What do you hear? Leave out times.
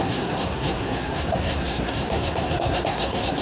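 Chip brush stirring polyester laminating resin and hardener in a cup.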